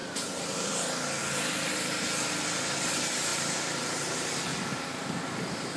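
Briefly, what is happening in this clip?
Steady hum of a running motor, with a constant machine tone over a background of outdoor noise.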